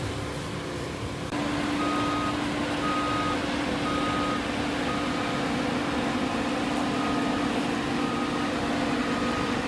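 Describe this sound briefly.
Combine harvester running steadily under load, a dense engine and machinery hum with a steady drone.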